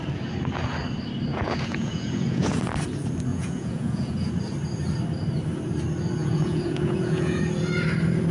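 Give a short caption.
Outdoor ambience with faint, repeated high chirps in the background and a few sharp knocks.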